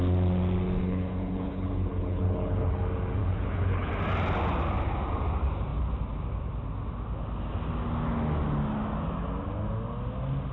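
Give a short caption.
Highway traffic passing close by: car and truck engines running and accelerating, their pitch rising and falling, with several vehicles rushing loudly past.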